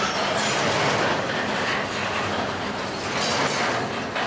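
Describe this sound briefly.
Double-stack intermodal freight train's well cars rolling past close by: a continuous rumble of steel wheels on rail with clacking and metallic rattling, swelling and dipping in loudness as the cars go by.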